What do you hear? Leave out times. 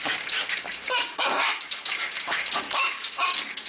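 Pet dog giving excited, irregular barks, yips and whines in short bursts, a few of them louder, worked up by a squirrel just outside the glass door.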